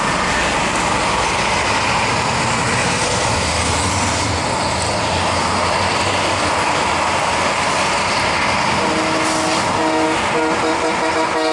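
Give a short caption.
Trucks in a convoy sounding air horns as they pass below.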